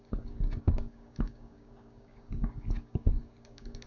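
Stylus tapping and drawing on a pen tablet: clusters of light clicks and knocks, with dull thuds beneath some of them, over a steady low hum.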